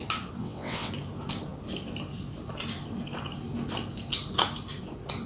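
Close eating sounds: wet chewing and irregular lip smacks and clicks from a mouthful of rice with fried greens, eaten by hand. Near the end, fingers mix rice on a steel plate. The sharpest smacks come about four and a half seconds in and just before the end.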